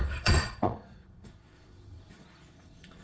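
A few sharp metal clanks from a steel bench vice being tightened, the loudest about half a second in, then quiet workshop background.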